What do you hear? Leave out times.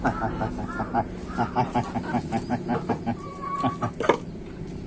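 Domestic chickens clucking.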